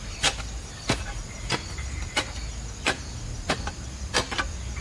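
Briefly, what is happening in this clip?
A spade repeatedly chopping into hard, dry ground.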